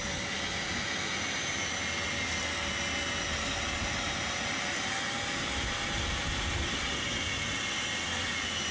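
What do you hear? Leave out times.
Angle grinder running steadily with its blade in the mortar joints of a brick wall, grinding out the old mortar for repointing: a continuous high motor whine with the grind of the blade in the joint.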